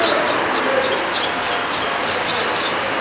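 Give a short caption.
Scattered light metallic clicks and clinks as a turned steel part is wiped and lifted out of a metal lathe's four-jaw chuck, over a steady hiss of shop noise.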